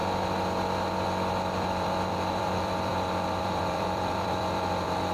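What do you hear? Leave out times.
Motorcycle engine running at a steady cruising speed, its note holding an even pitch.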